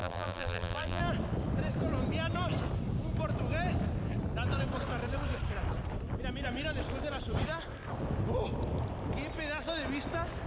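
Wind buffeting the microphone of a camera carried by a rider on a moving mountain bike: a dense, steady rumble, with a man's voice talking over it much of the time.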